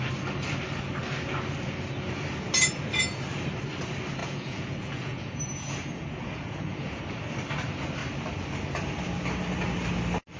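Two sharp metallic clinks about half a second apart, a steel hand tool against the truck's clutch pressure plate, over a steady low hum.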